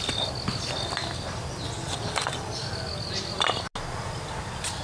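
Red clay bricks knocking together with three sharp clacks as they are handled in a woven basket, over steady high insect chirring.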